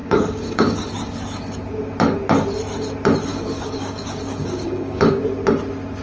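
Marker pen writing on a whiteboard: short scratchy strokes and taps at uneven intervals, about eight in all, over a faint steady hum.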